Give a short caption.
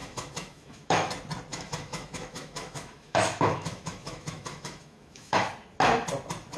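Chef's knife mincing fresh parsley and basil on a wooden cutting board.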